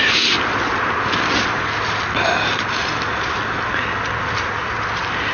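A hand and a knife working in dry grass and pine needles while cutting milk-cap mushrooms: a loud rustling scrape just under half a second in, then soft rustling and a few small clicks.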